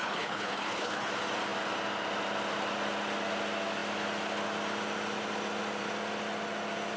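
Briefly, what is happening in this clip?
Big four-wheel-drive farm tractors' diesel engines running steadily under load while pulling tillage tools through the field.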